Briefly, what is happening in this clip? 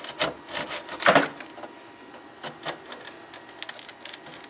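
Knife blade scraping through and crushing the thin aluminium fins of a car radiator, clearing them away from a punctured tube. Irregular scraping strokes.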